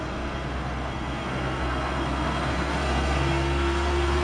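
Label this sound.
truck engine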